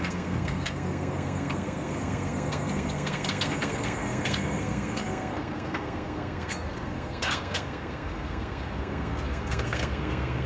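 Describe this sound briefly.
Steady low rumble of a nearby motor vehicle running, with scattered small metallic clicks and taps as a screw is turned to clamp an earth cable onto an aluminium solar-panel mounting rail.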